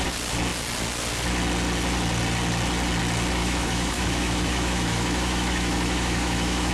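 Audi R8 first-generation 5.2 V10 running steadily at idle on its first run after an engine replacement. It stops abruptly about six and a half seconds in.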